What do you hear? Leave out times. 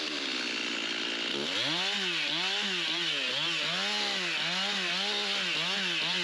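Stihl MS 391 two-stroke chainsaw cutting limbs from a felled hardwood tree. It is revved up and down again and again.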